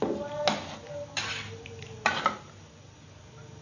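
A metal spatula and ladle knocking and scraping against an aluminium wok while stirring a coconut-milk curry: about five sharp clinks in the first two and a half seconds, some ringing briefly, then quiet.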